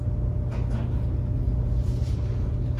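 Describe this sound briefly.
Room tone: a steady low hum with a few faint ticks or rustles scattered through it.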